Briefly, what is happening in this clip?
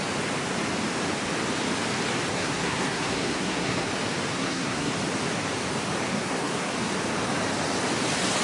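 Waterfall rushing.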